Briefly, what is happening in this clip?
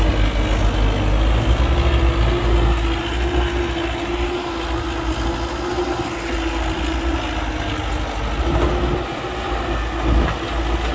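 Heavy diesel earthmoving machinery at work: a steady engine rumble.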